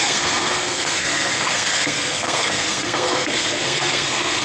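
Raw chicken pieces sizzling in hot tomato masala in an aluminium pressure cooker as they are sautéed, with a few light clicks of a wooden spatula against the pan.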